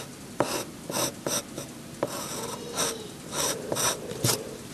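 Pencil scratching on lined paper in a series of short, irregular strokes as a head is sketched.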